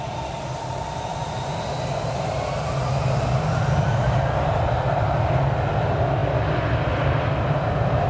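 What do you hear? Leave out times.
Airbus A319's two CFM56 turbofan engines whining as it taxis.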